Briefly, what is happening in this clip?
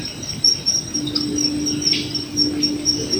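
Crickets chirping in a high, rapidly pulsing trill.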